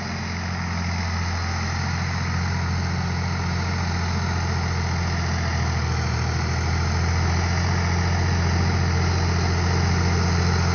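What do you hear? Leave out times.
Sonalika DI-50 RX tractor's diesel engine running steadily while pulling a rotary tiller through soil, a continuous low drone.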